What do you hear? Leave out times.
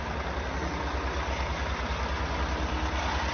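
Heavy truck's diesel engine idling steadily, with an even low pulsing throb.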